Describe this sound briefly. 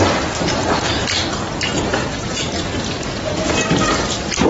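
Close-up eating sounds: wet smacking and chewing, and hands squishing dal and rice on steel plates, heard as scattered short wet clicks, a couple of them sharper.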